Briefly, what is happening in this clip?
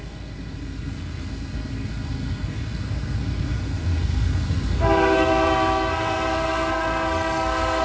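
Diesel freight train led by a Union Pacific locomotive approaching a grade crossing, its low engine rumble growing louder as it nears. The locomotive's air horn sounds two long blasts.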